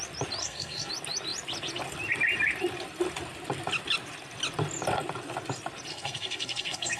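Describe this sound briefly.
Small birds chirping in short calls and quick trills on and off, over a crackle of rustling dry grass and leaves.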